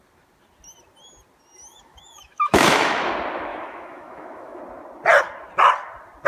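A single gunshot cracks out and rings away over about two seconds. A dog then barks four times, about one bark every two-thirds of a second.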